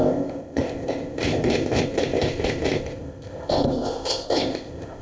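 Airsoft gunfire: a rapid string of sharp shots, about six a second, starting about a second in. A single louder crack follows about three and a half seconds in and another near the end.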